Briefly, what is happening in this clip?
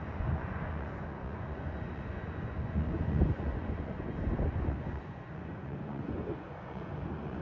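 Jet airliner engines running, a steady rushing noise with a faint whine.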